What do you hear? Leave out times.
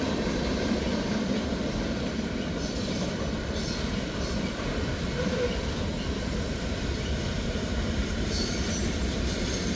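Freight cars (tank cars, covered hoppers and boxcars) rolling steadily through a grade crossing: a continuous rumble of steel wheels on rail, with scattered irregular clicks and clanks from wheels and couplers.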